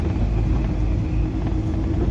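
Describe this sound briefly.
Semi truck's diesel engine running and road noise heard from inside the cab while driving, a steady low rumble.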